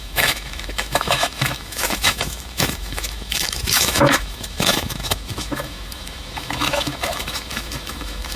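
Masking tape being torn and pressed onto a scrunched tin-foil model, with the foil crinkling under the fingers: a run of short, irregular rips and crackles, loudest about three and a half seconds in, then quieter handling.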